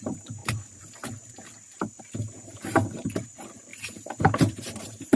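Irregular hollow knocks and thumps on the floor of a small boat as caught giant river prawns are gathered up and handled, the loudest pair near the end.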